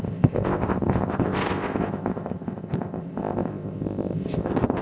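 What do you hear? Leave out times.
Wind buffeting the microphone: a loud, gusting rumble that rises and falls unevenly.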